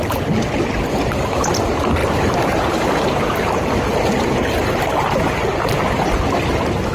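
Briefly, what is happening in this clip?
Small sea waves lapping and washing onto the shore.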